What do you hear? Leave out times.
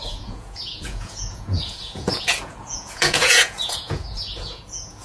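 Creamed beef being served from a pan onto a plate: a few sharp clinks of the pan and utensil, with soft wet sliding of the sauce. Faint bird chirps sound repeatedly in the background.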